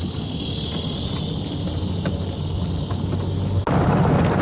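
Golf cart rolling along with a low steady hum, under a steady high chorus of insects. About four seconds in, the tyres run onto a gravel path and a louder rumble and crunch sets in, with sharp clicks of stones.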